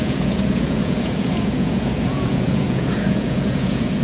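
Steady low hum and rumble of supermarket background noise.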